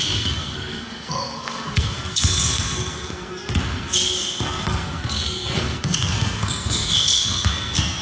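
Basketballs being dribbled hard on a gym floor, with rapid uneven thuds from several balls, and short high squeaks of basketball sneakers on the court recurring every second or so.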